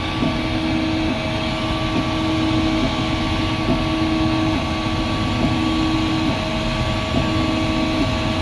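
Ultimaker 3D printer running a print: the stepper motors whine in steady tones that shift and break every second or so as the print head changes moves, over a steady hiss that drops a little near the end.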